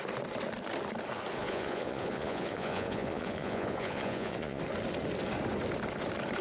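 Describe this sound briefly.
Mountain bike riding over a rough trail: tyres rolling over dirt and stones and the bike rattling, a steady noise with many small knocks and clicks.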